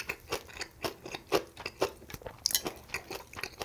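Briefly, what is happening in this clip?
Close-up sounds of a person eating: crunching, biting and chewing food in a run of short, irregular crackles.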